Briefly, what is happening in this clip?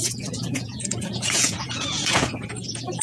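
Light clicks and clinks of small metal motorcycle engine parts being handled and set against the crankcase.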